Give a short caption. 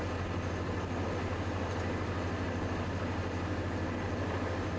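Truck-mounted borewell rig drilling on 400 psi compressed air from a Vesta VA650X2 diesel-driven portable screw compressor.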